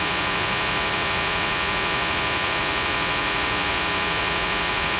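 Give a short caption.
Steady electrical hum with an even hiss, unchanging and with no other sounds.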